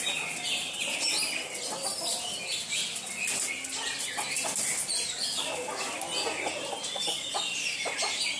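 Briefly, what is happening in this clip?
Chickens clucking over a constant chatter of short, high-pitched chirps, with wing flapping.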